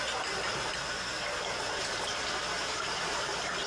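A utensil stirring Easter egg dye in a cup, with faint scattered clinks, over a steady hiss.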